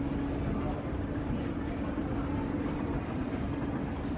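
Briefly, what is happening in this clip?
Mall escalator running: a steady hum with a continuous rumble from its drive and moving steps, with faint crowd chatter behind.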